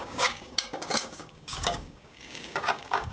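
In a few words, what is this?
tin snips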